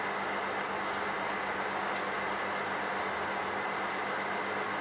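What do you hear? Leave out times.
Aquarium air pump and sponge filter running: a steady rushing hiss of air and bubbles with a low, even hum.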